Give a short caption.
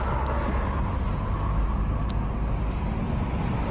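Vehicle travelling on a highway: a steady low engine drone under continuous tyre and road noise.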